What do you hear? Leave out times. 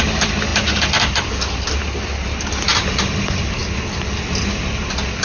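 Ford F350 dually pickup's engine pulling a fifth-wheel trailer at crawling speed, a heavy low rumble that swells and eases off several times as it is throttled on and off. Scattered clicks and crackles come through over it.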